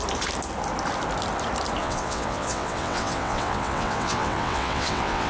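Footsteps on a wet, muddy gravel path: irregular light crunches and squelches over a steady outdoor hiss.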